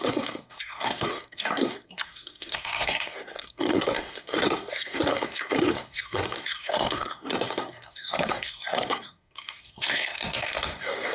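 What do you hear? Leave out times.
Close-up crunching of frozen pink-tinted ice being bitten and chewed: many sharp cracks and crunches as pieces break between the teeth.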